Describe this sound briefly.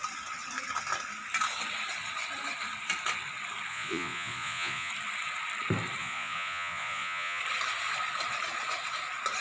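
Chili sauce sizzling and bubbling in a hot wok as water is poured in, while a metal spatula stirs it, scraping and tapping against the wok.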